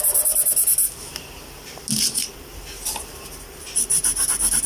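Colour pen shading rapidly back and forth on paper, about ten strokes a second, stopping after about a second. A single knock comes about two seconds in, and the rapid shading strokes start again near the end.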